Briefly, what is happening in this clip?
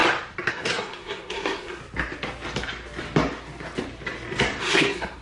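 Cardboard box inserts and paper packaging being handled and moved about: irregular rustling with light knocks.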